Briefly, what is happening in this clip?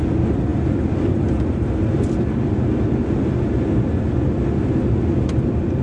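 Steady road and engine noise heard inside a truck's cab while driving at highway speed.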